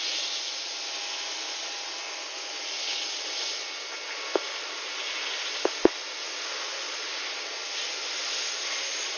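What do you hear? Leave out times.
CNC milling machine running inside its enclosure: a steady hiss with a few faint steady whines, swelling now and then, and sharp ticks here and there.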